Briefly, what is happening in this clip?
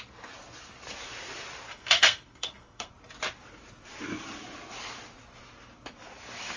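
Hands handling an opened DVR recorder and its power cable: scattered clicks and knocks of plastic and metal with soft rustling between.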